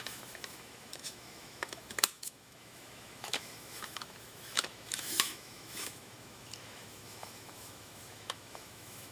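Sharp metallic clicks and clacks of an AR-15 rifle being broken down by hand: the takedown pins pushed out and the upper receiver swung open and lifted off the lower receiver. The clicks are irregular, the loudest about two seconds in.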